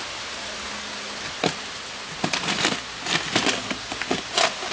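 About ten sharp plastic clicks and knocks over roughly three seconds, starting about one and a half seconds in: the snap latches and lid of a plastic clip-lock food container being undone and lifted off.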